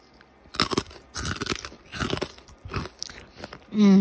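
Crunchy food being chewed with the mouth right at the microphone, about three crunching chews every two seconds. Near the end comes a loud 'mm' hum that falls in pitch.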